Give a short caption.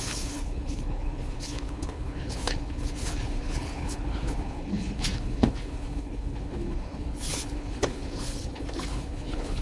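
Hands brushing and scraping over a rough plaster wall in a series of short, separate rustles with a few small clicks, over a low steady hum.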